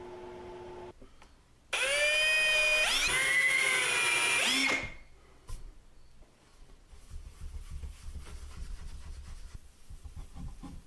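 Cordless drill running for about three seconds. Its motor pitch rises as it spins up, rises again partway through, then it stops. Afterwards a rag rubs faintly over the board.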